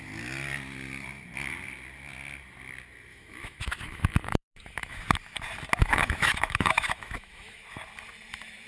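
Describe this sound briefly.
Several motocross dirt bike engines racing past, revving up and falling back again and again as the riders work through the corners.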